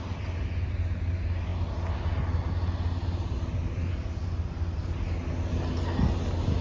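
Diesel semi-truck engines running with a steady low rumble.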